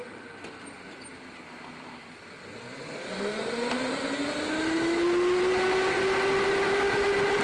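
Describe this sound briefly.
Electric go-kart motor whining under the driver.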